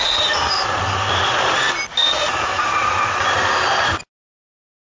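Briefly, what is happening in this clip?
Ridgid R8604 18V cordless compact band saw running its blade through steel stock clamped in a vise, a steady metallic hiss with high squealing tones.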